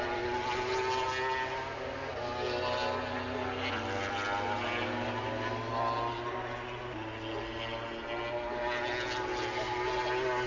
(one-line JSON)
{"title": "Silverstone Circuit, Towcester, UK - British Motorcycle Grand Prix 2018 ... moto grand prix ...", "date": "2018-08-25 14:10:00", "description": "British Motorcycle Grand Prix 2018 ... moto grand prix ... qualifying one ... maggotts ... lavalier mics clipped to baseball cap ...", "latitude": "52.07", "longitude": "-1.01", "altitude": "156", "timezone": "Europe/London"}